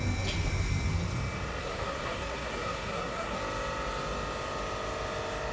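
Sabroe ammonia screw compressor and its electric drive motor running: a steady machine hum with several steady whining tones. About a second in, the low rumble eases and higher whines come forward.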